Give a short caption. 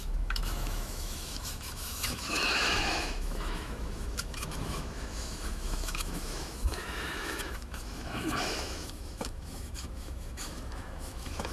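A marker scratching and rubbing on plywood in short strokes as it is drawn around the edge of a hatch frame.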